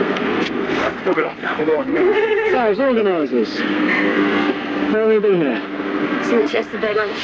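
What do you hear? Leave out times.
Motorcycle engines running and revving among people talking.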